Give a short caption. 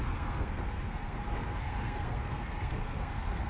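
Steady rush of wind over the microphone of a camera riding on a road bicycle at about 35 to 40 km/h, mixed with road noise.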